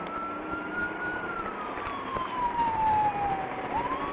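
Police car siren wailing over road and engine noise. It climbs gently, slides slowly down over about three seconds, then sweeps quickly back up near the end.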